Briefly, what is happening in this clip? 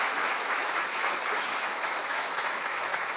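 Audience applauding steadily.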